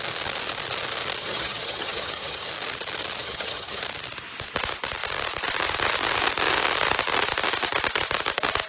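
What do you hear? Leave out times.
Ground fountain firework spewing sparks: a steady hiss packed with dense crackling.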